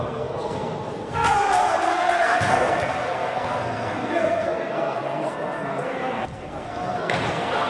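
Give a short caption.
Futsal match in an echoing indoor sports hall: players shouting to each other, with the ball thudding and being kicked on the hard court floor.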